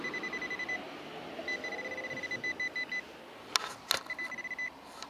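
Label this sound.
pinpointer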